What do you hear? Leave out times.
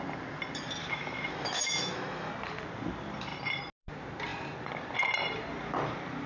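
Steel studs clinking against a cast metal fan hub as they are set by hand into its holes.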